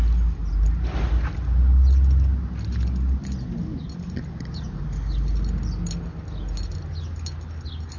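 Keys jingling lightly in small clicks as a person walks, over a low rumble of wind on the phone's microphone that is loudest about one and a half to two and a half seconds in.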